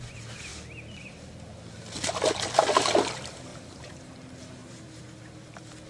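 Water splashing and sloshing for about a second, starting about two seconds in, as a freshly caught tilapia is put into a keep net at the water's edge.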